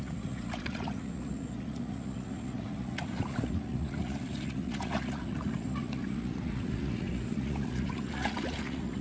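Shallow muddy paddy water sloshing and splashing in many short, irregular strokes as people wade and grope through it by hand, over a steady low rumble.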